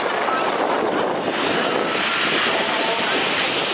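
Double-decker bus engine running as the bus drives round the track, under a steady rushing noise.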